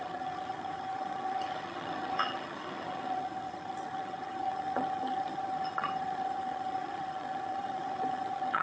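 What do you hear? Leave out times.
Clinks and knocks on a glass baking bowl as it is handled.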